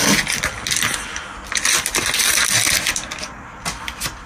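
Trading card packs and cards being handled: several short crinkling rustles of foil wrapper and clicks of card edges over the first three seconds.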